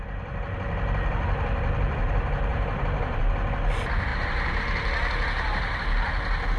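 Boat engine running steadily: a low hum over a wide hiss of wind and water. About four seconds in, the sound changes abruptly and the hiss grows louder.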